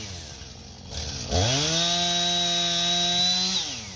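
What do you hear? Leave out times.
Chainsaw cutting through a fallen log at full throttle.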